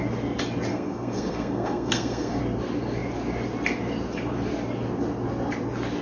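Eating sounds from a person eating fried tempe by hand: chewing, with scattered short, sharp wet clicks, the loudest about one and a half seconds in. A steady low hum runs underneath.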